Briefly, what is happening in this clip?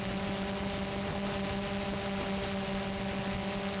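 DJI Phantom quadcopter's electric motors and propellers while hovering, a steady whine heard close up from the camera on the drone, over a rush of air noise.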